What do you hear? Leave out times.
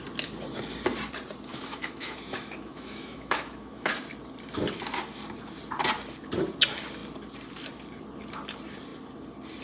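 Scattered light clicks and knocks.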